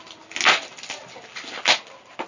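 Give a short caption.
Plastic wrapping on a parcel rustling and crinkling as it is slit and pulled open with a knife, with a few sharp crackles.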